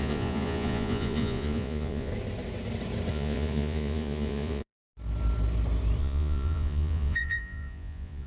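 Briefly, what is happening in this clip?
Skid steer engine running under load while its rotary power broom sweeps a milled asphalt surface, with a steady hiss of brushing.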